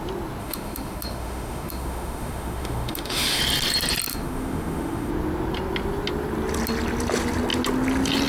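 Spinning reel buzzing in two short spells of about a second, around three seconds in and near the end, with scattered clicks between, as a hooked carp is played on the rod.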